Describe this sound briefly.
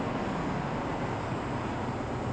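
A standing Hankai Tramway Mo501-type tram gives a steady mechanical drone, its on-board equipment running while it waits with its doors open.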